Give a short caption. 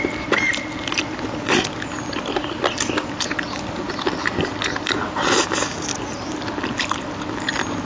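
A person chewing and biting pork trotters stewed with bamboo shoots, close up: a run of short, wet mouth clicks and smacks, a few of them louder.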